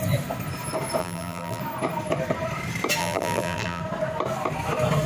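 Butcher's cleaver chopping meat on a round wooden chopping block: irregular sharp knocks over the steady background noise of a busy butcher's shop.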